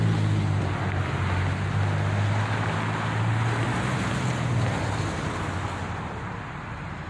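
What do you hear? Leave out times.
A motor vehicle passing close by on the street.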